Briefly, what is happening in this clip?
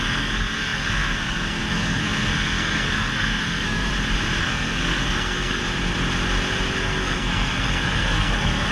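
Ducati 1199 Panigale S's V-twin engine running at road speed under heavy, steady wind rush on the camera's microphone.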